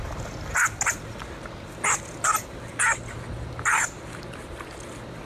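Honey badgers snorting as they fight: about six short, harsh snorts in quick succession between about a half and four seconds in.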